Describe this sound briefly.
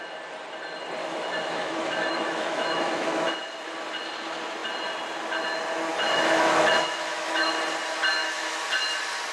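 Diesel freight locomotives approaching and passing close, engines running and wheels rolling on the rails, with a bell ringing in regular strokes throughout.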